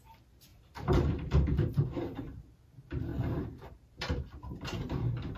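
A closet door being opened and shifted, with three bursts of knocking and rattling that begin about half a second in.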